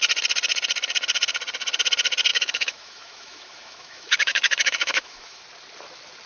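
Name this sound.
knife scraping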